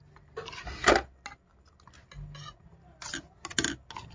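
Metal spoon clinking and scraping against bowls as grilled pork is scooped up. There are a few scattered sharp clinks, the loudest about a second in and another near the end.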